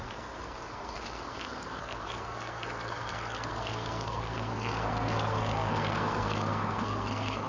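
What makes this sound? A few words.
pouring water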